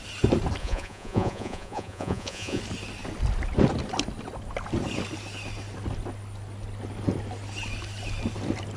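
Spinning reel wound in short bursts about every two and a half seconds, a step retrieve of a jig lure, over water splashing with small knocks and a steady low hum.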